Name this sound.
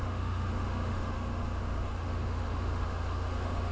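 motorcycle engine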